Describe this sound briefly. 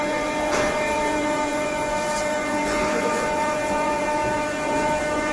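A Moscow metro train of the 81-717 type standing at the platform with its doors open: a steady electric hum with several held tones.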